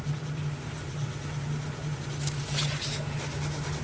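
Graphite pencil scratching and shading on sketchbook paper, with a few quick strokes near the end, over a steady low hum.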